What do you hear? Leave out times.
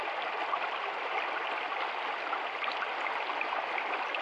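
Shallow stream running fast over rocks: a steady rush of water with scattered small splashes.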